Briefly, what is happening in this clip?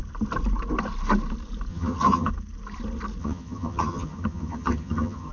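Water sounds and irregular knocks from a small boat on the water, over a steady low rumble of wind on the microphone.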